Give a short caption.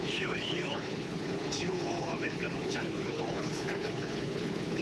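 Transit Steamer Line tour boat under way: a steady engine hum with water wash.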